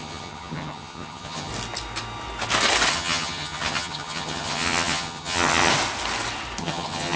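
Cardboard shipping box and packing being handled and rummaged through: a few rustling, scraping swishes, the loudest about two and a half seconds in and again about five and a half seconds in, over a low steady hum that starts about one and a half seconds in.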